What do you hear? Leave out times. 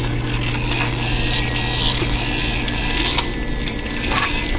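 A small robot-car kit being handled: soft rubbing and a few light clicks of plastic and circuit board in the hands, over a faint steady hum.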